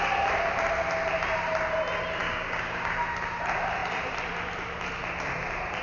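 Applause from a small audience, faint and dying away.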